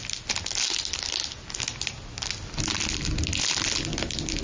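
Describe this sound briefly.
Clear plastic bag crinkling and crackling irregularly as a squishy foam toy is squeezed and turned inside it.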